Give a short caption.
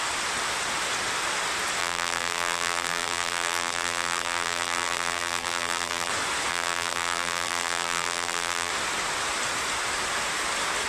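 Monsoon rain falling steadily, an even hiss, blended with the rush of a flood-swollen stream.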